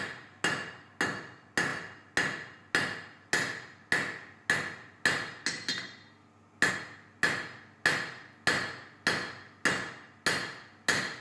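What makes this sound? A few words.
hammer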